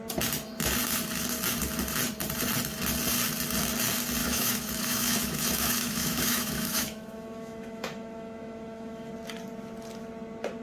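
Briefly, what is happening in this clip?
Wire-feed welder running two welds on a shopping cart's steel tube frame.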